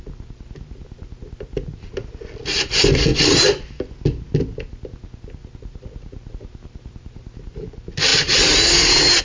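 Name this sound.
drill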